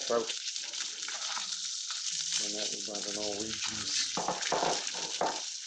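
Fish sizzling steadily as it fries in a pan on a gas hob, with a metal spatula scraping and turning it in the pan about four and a half to five and a half seconds in.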